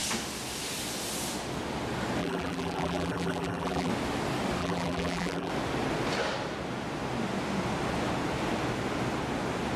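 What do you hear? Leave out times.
Loud steady rushing noise.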